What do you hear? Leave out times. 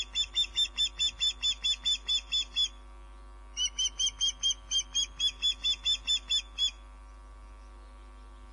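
Osprey calling.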